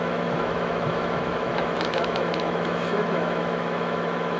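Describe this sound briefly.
Steady mechanical hum and whir of a home-movie film projector running.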